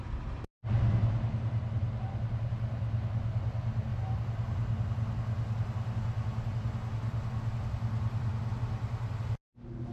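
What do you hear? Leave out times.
A steady low engine hum, as of a motor running at idle.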